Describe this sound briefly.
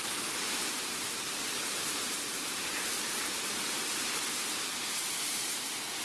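Water jets spraying from the nozzles of a railway bogie and wheelset washer inside its enclosed wash cabinet: a steady hissing rush of spray.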